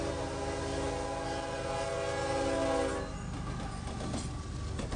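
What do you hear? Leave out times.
Diesel locomotive air horn sounding two long blasts, a short one and a long one over the low rumble of a moving freight train.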